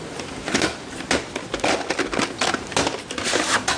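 VHS tapes and their sleeves being handled: a string of sharp plastic clicks and knocks, several of them, with rustling in between.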